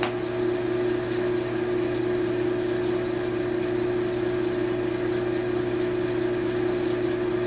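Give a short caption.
Front-loading washing machine on its final spin, the motor and drum whirring steadily.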